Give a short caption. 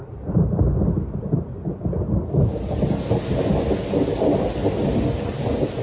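Thunderstorm: thunder rumbling in low rolls with loud swells.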